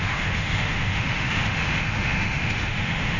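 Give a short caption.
Steady running noise of a moving passenger train, heard from inside the coach: a continuous loud rumble of the wheels on the rails.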